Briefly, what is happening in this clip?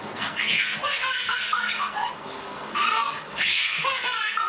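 A baby laughing hard in repeated bursts of giggles.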